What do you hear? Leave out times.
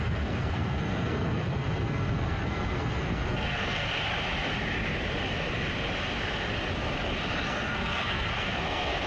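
Boeing 767-300 jet airliner taking off: a loud, steady jet roar with engine whines that slide down in pitch as it passes.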